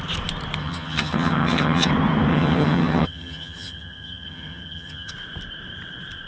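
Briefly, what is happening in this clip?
A steady night chorus of frogs calling, heard as a continuous high trill.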